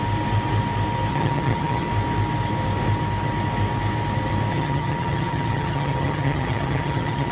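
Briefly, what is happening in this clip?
Hydraulic power unit of a 60-tonne tensile testing machine running steadily: a low hum with a constant high whine over it.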